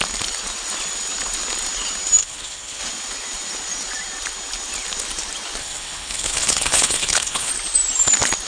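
Steady faint hiss with a few sharp clicks and ticks in the last three seconds.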